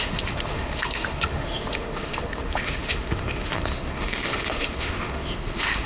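Dozens of small fish splashing and flicking in shallow water caught in the bag of a lift net, with the water sloshing in the mesh. A quick patter of light splashes, with a few louder ones past the middle and near the end.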